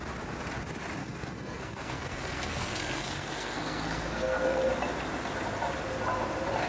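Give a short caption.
Articulated tram running on street track through a curve, its wheels clicking over rail joints and points, over a steady rumble of road traffic.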